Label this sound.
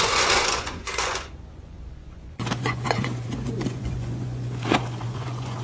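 cake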